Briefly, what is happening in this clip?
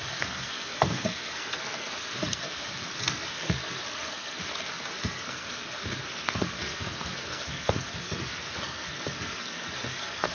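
Steady rain, with scattered dull knocks from a wooden cooking stick stirring and pressing stiff porridge in a metal pot.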